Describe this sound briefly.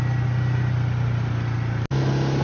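Side-by-side UTV engine running steadily at cruising speed on a dirt forest track, a low, even drone that eases slightly lower in pitch.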